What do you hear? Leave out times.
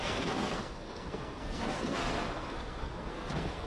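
Sea water splashing and rushing past a moving boat's hull, with wind buffeting the microphone.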